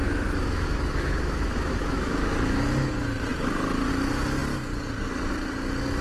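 Motorcycle engine running at low road speed, its note wavering slightly up and down, with wind rumbling on the microphone.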